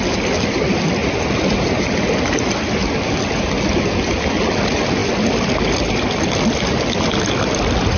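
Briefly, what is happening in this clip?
Running water of a stream, a steady rushing and trickling.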